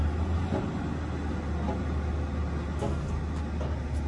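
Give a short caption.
Volvo motor grader's diesel engine running with a steady low hum as the machine grades dirt with its blade down.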